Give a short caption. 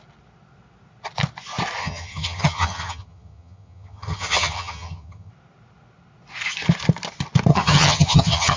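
A cardboard toy box being opened and a plastic parts bag torn and crinkled, with paper rustling from the folded instruction leaflet, in a series of bursts.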